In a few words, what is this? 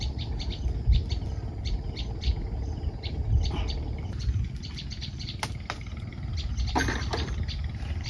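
bird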